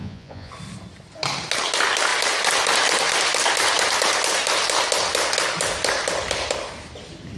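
Audience applauding, with one person's claps loud and close at about five a second. The applause starts about one and a half seconds in and fades out about a second before the end.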